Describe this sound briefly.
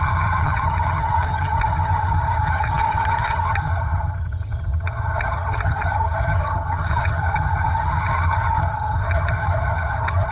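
Electric motor and gear whine of an Axial SCX10 RC crawler, picked up by a camera mounted on the truck as it drives through shallow floodwater and wet leaves, over a steady low rumble.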